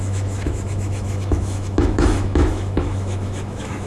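Chalk writing on a chalkboard: faint scratching with sharp taps as the chalk strikes the board, three close together about two seconds in, over a steady low hum.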